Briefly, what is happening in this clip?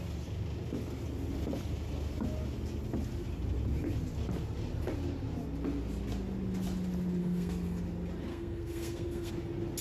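Inside a Scania N230UD double-decker bus on the move: a steady engine and drivetrain hum with a whine that shifts in pitch as the bus changes speed.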